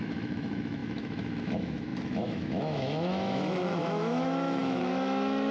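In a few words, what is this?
motorcycle engine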